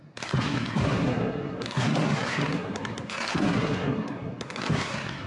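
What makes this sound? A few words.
firework cake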